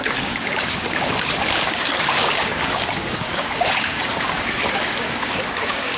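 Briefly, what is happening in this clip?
Steady rush and swish of sea water as a shrimp push net is pushed through the shallows, with many small scattered clicks and ticks.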